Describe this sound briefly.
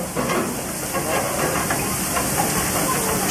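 Steady hissing and scattered metal clanks and knocks from servicing work on a JNR C62 steam locomotive.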